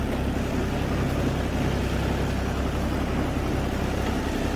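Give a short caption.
UTB 445 four-wheel-drive tractor's diesel engine running steadily.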